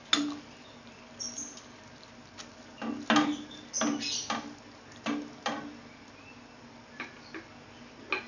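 A spatula stirring rice vermicelli in hot water in a stainless steel pot, knocking against the pot about ten times, each knock ringing briefly, most of them in the middle of the stretch.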